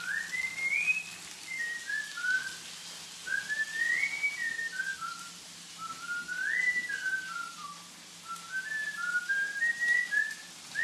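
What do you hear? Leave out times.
A person whistling a tune: short gliding notes rising and falling in repeated phrases, over a faint steady low hum.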